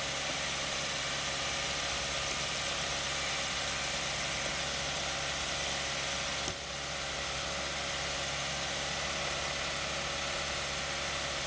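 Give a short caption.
Car engine idling steadily under a constant hiss.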